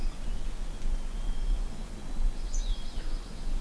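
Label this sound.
songbird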